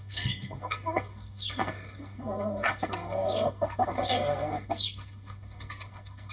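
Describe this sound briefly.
Domestic chickens clucking: a flock of hens giving short, repeated clucks.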